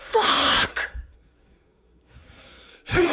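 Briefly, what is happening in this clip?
A woman's voice wailing and crying.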